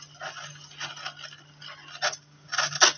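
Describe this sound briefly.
Hamsters scratching and rustling in loose wood-shaving bedding.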